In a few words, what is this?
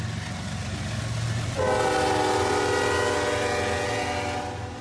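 train horn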